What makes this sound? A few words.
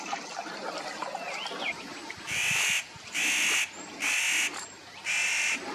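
bird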